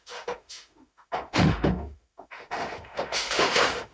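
A room door being handled and shut: a run of knocks and rattles, with the loudest thud about one and a half seconds in and a longer rattling stretch that stops abruptly near the end.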